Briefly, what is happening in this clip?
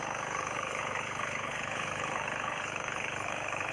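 Power weeder's small engine running steadily under load as its rotary tines churn through flooded paddy-field mud.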